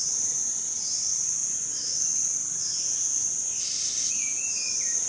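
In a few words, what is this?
insect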